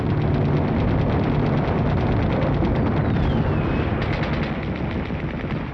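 Sustained rapid machine-gun fire, with a short falling whistle about two and a half seconds in. The firing fades out near the end.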